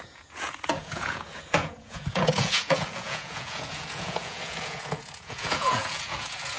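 Plastic scoop digging into pig feed pellets in a galvanized metal can, the pellets rattling and scraping against the metal in repeated clattering strokes. Pigs grunt now and then.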